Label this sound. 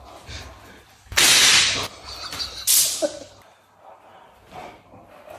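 whip crack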